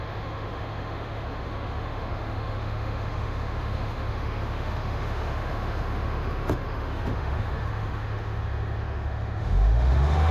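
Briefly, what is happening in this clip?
MAN TGX 26.480 tractor unit's Euro 6 common-rail diesel idling steadily.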